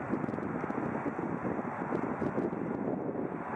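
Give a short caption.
Boeing 737-700's CFM56-7B jet engines on final approach at low landing power, a steady rushing roar with no clear tones.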